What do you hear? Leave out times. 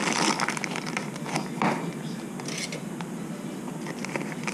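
Crinkling and rustling of a seasoning package being handled.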